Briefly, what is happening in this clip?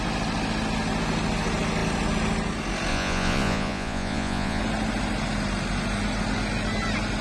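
Tumosan 8195 tractor's diesel engine running hard under load as its tyres spin and dig into loose ploughed soil.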